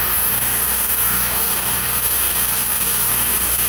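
Cutting torch hissing steadily as it burns through a steel silo wall, with an engine idling underneath in a slow, regular low pulse.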